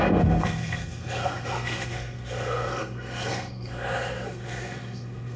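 A man breathing hard after exertion: a loud gasp at the start, then quick, noisy breaths at about two a second.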